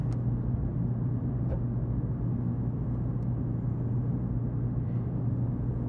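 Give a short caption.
Steady low hum inside a stationary N700-series Shinkansen passenger car, with a constant deep drone and a few faint clicks.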